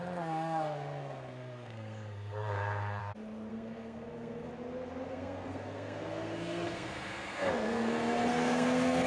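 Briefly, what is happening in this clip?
Rally cars at full throttle on a night special stage.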